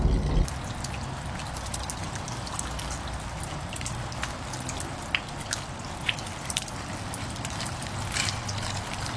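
Wind and engine rumble from a camera riding on a small vintage moped, cutting off about half a second in. It gives way to a quieter outdoor background: a faint low hum of the moped's engine in the distance, with scattered light ticks and drips.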